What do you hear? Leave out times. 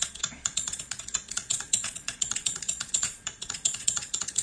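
Metal spoon stirring a liquid in a small glass jar, clinking quickly and steadily against the glass.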